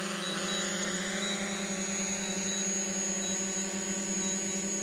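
Small quadcopter drone hovering low overhead as it comes in to land, its propellers giving a steady whine.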